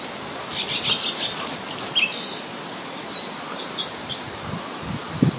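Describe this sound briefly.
Wild birds singing: scattered chirps, short trills and quick whistled notes, some rising and falling, over a faint outdoor hiss.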